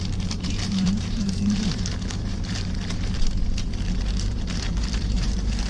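Interior ambience of a Merseyrail Class 777 electric train standing at an underground platform: a steady low hum from the train's onboard equipment, with scattered light clicks and rustles and a brief louder patch about three seconds in.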